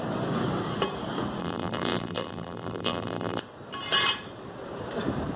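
Butchers cutting mutton with a knife and cleaver on a wooden chopping block: a few short knocks and scrapes over a steady background noise, with one louder sharp sound about four seconds in.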